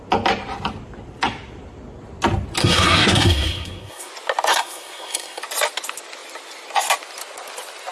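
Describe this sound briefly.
Sounds of assembling a plywood cabinet: a cordless drill driving screws into the panels.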